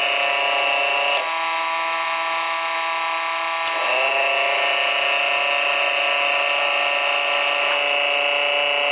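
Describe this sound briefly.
Two small DC electric oil transfer pumps, one on 12 V and one on 24 V, running dry together with a steady high-pitched motor whine.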